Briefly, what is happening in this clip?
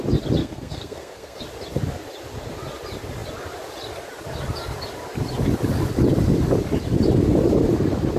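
Wind gusting over the microphone.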